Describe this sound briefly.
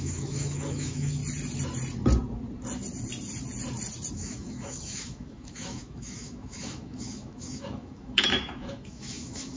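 Toothbrush bristles scrubbing a small wet rock.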